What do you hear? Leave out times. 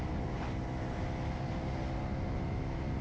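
Motorcycle engine running steadily while riding up a mountain road, a constant even hum over a low rumble.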